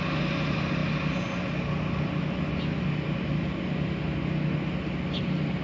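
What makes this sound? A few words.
electric dirt bike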